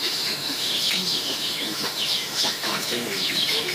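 Small birds chirping and twittering faintly: many short, quick, high calls scattered throughout, over quiet outdoor air.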